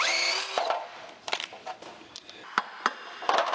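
Cordless impact driver running for under a second to back out a bolt on a rear differential's cover, its pitch rising as it spins up. Then a few sharp metallic clinks and knocks of bolts and the cast housing on an aluminium tray.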